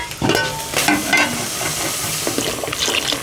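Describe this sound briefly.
Water running with many small clinks and knocks, like washing up at a sink.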